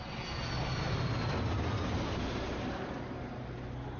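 Jet airliner flying past on its landing approach: engine noise that swells to a peak about halfway through and then fades, with a faint high whine falling slightly in pitch.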